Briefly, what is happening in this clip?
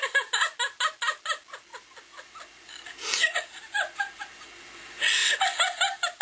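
A young woman laughing hard and uncontrollably.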